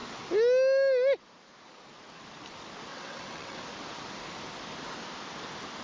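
Steady rush of flowing river water. About half a second in, a loud, high whoop from a person's voice lasts just under a second.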